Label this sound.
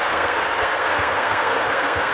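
applause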